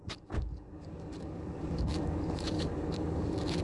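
Car noise heard from inside the cabin, swelling over the first couple of seconds and then holding steady, with a few short clicks near the start.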